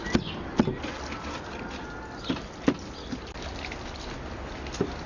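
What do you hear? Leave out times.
Large kitchen knife chopping onion and sweet peppers on a wooden cutting board: irregular sharp knocks of the blade striking the wood.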